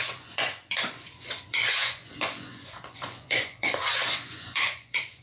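A metal utensil scraping and clinking against a bowl while stirring damp flaked corn meal (flocão) with water and salt, in irregular strokes that stop shortly before the end.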